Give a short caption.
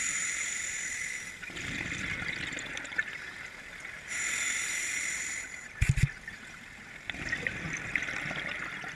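Scuba diver breathing through a regulator underwater.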